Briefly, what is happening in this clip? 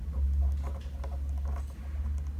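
Small clicks and taps of a hair clipper blade assembly being handled: metal blade, plastic housing and a wire tension spring knocking together as they are fitted.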